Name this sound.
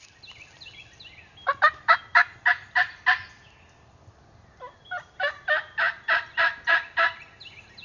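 crow call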